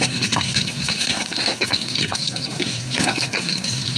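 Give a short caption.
Metal spatula scraping and clicking against a wok as garlic cooks in oil.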